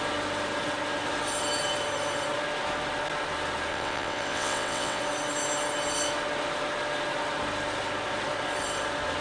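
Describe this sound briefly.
Butcher's band saw running steadily while cutting a goat carcass into small bone-in pieces, with short high screeches several times as the blade bites through bone.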